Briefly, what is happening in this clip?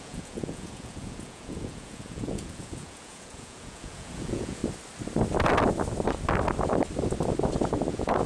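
Powerful storm wind gusting and buffeting the microphone in irregular loud blasts.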